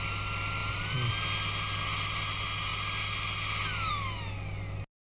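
Small electric fan unit whining over a steady low hum. Its pitch steps up about a second in, then winds down as the fan spins down, and the sound cuts off abruptly near the end.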